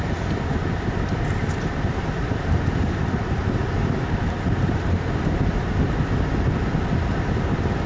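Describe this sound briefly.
Car driving, with steady road and engine noise heard from inside the cabin.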